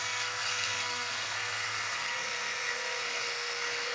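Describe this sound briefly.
DeWalt router running at speed as a CNC spindle, its bit cutting a groove into a clamped board: a steady high motor whine over the rasp of the cut.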